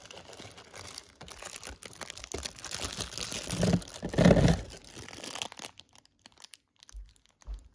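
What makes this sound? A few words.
foil wrapper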